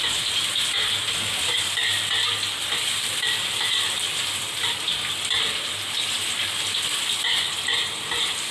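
Sliced onions sizzling in hot oil in a wok while a metal spatula stirs and scrapes them against the pan in irregular strokes, about two a second. The onions are being sautéed until wilted.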